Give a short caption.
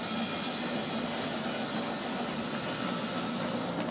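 A dog digging in dry, gravelly soil, its front paws scraping and scattering dirt in quick irregular strokes.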